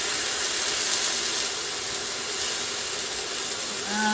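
Pork chops sizzling in hot oil in a cast iron skillet, a steady hiss. About four seconds in, a steady low hum comes in, like a held 'mmm'.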